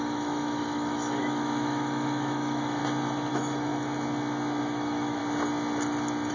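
A steady, even hum with a couple of faint clicks.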